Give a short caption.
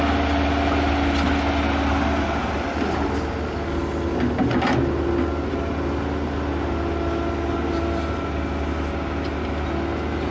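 Kobelco SK120-1 hydraulic excavator's diesel engine running steadily while it works, with a higher tone coming and going over the low drone.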